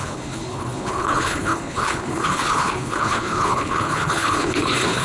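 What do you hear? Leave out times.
Plastic scraping and rubbing with faint clicks as the knob on a Makita DUC252 cordless chainsaw's sprocket cover is turned by hand to loosen the cover.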